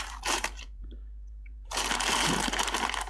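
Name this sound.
plastic bag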